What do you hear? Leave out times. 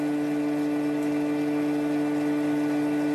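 Screw-making factory machinery running with a steady hum of several held tones.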